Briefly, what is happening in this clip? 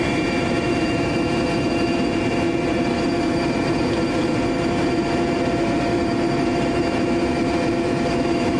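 Cabin noise inside a Mil Mi-8 helicopter in flight: the twin turboshaft engines and main rotor run with a loud, even drone under a steady high turbine whine.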